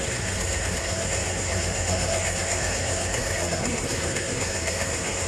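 Chevrolet Tahoe V8 idling steadily with a valve cover off. It runs rough, misfiring on some cylinders whose valves are not yet working.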